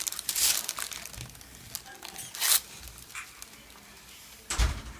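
Soft rustling and crinkling of paper as a baby shifts and handles a card, with one dull thump near the end.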